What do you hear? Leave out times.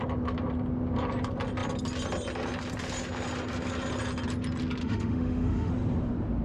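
Peterbilt rollback tow truck running.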